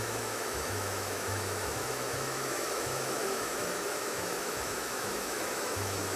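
Bio Ionic handheld hair dryer running steadily, a constant rush of blown air.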